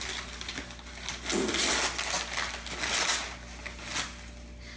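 Packing tape tearing and a cardboard shoebox and wrapping paper rustling as the taped box is pulled open. It comes in several uneven noisy bursts, the loudest about two seconds in and again near three seconds.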